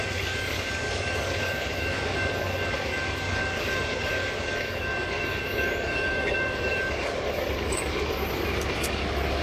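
Railroad grade-crossing warning bell ringing as a steady high tone over a low rumble, cutting off about seven seconds in as the gate arm goes up. Near the end a semi-truck grows louder as it approaches.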